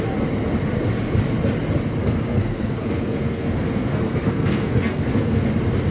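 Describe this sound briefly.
Long freight train of open box wagons rolling past, the steel wheels rumbling and clattering on the rails in a steady, unbroken din.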